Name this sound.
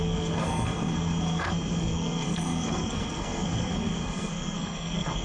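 hum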